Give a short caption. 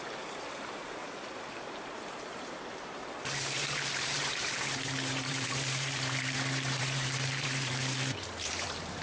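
Spring water pouring from a pipe and splashing onto rocks and into a container being filled, a steady splashing.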